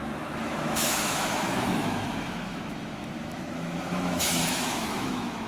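Toyota Sequoia's i-Force MAX twin-turbo V6 pulling away at low speed. Its Turbosmart Kompact EM dual-port blow-off valves vent boost to the air twice, with a sudden whoosh about half a second in and another about four seconds in, each trailing off.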